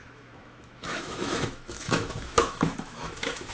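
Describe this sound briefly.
Cardboard card boxes being handled and unwrapped: packing tape and plastic shrink wrap tearing and crinkling, with a few dull thunks as boxes are set down on the table.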